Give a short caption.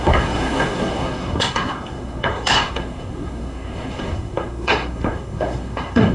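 Crockery and cutlery clinking and knocking as a breakfast tray is set with a cup, bowl and plate.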